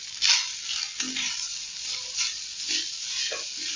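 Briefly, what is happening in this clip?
Metal spatula tapping and scraping in a kadhai of peanuts, onion and green chillies frying in oil.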